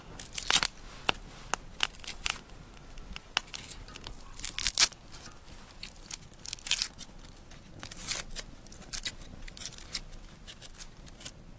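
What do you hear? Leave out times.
Dry onion skins crackling and tearing as an onion is peeled with a kitchen knife, the blade scraping under the papery skin.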